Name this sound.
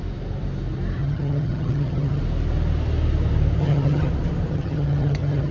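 bus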